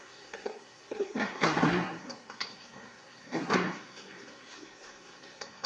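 Cookware being handled on a stovetop, pans and utensils clattering, with two louder noisy bursts, one about one and a half seconds in and one near four seconds.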